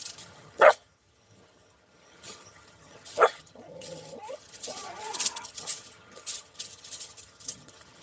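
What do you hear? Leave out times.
A dog whining and whimpering, with a few short, sharp barks.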